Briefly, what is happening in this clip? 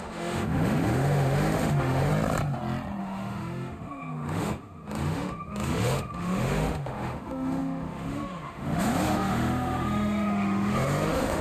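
Cars spinning donuts and doing burnouts: engines revving hard with the pitch swinging up and down over and over, over a wash of tyre squeal.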